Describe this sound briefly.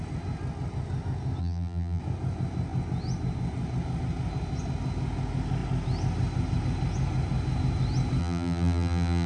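D18E diesel locomotive passing with its train, the engine running and growing steadily louder as it approaches.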